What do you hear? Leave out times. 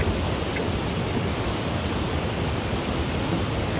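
Wind buffeting the phone's microphone: a steady rushing rumble.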